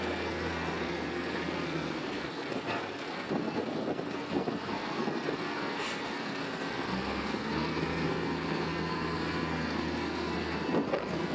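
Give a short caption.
Heavy diesel engines of a Case Magnum tractor and a JCB telehandler working silage in a clamp.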